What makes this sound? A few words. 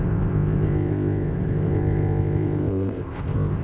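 motorcycle engine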